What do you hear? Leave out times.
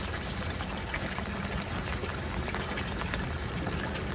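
Water pouring steadily from a pipe spout into a small koi pond, with rain falling on the water surface.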